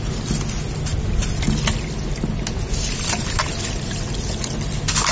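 Damp, pressed sand crumbling and crunching between the fingers, with crackling clicks throughout and the loosened grains trickling and pattering into a basin of water; the loudest crunch comes a little past five seconds.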